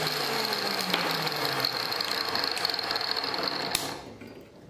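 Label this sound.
angle grinder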